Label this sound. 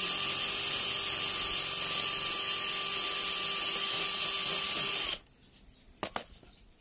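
drill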